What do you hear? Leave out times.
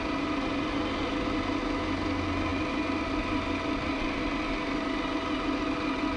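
A motor running steadily, its hum holding one even pitch throughout.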